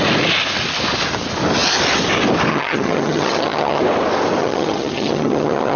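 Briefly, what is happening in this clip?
Wind rushing over the microphone mixed with the hiss and scrape of a snowboard sliding and carving on snow, swelling and fading in long surges.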